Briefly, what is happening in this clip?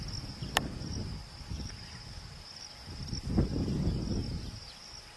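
A steady, high insect chorus buzzes throughout.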